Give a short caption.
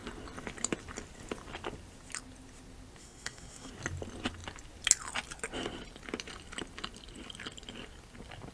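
Close-miked chewing and biting of saucy seafood boil food: wet mouth sounds with irregular clicks and a few louder bites.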